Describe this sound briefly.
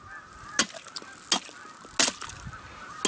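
Ice spud chopping into the ice around a set trap.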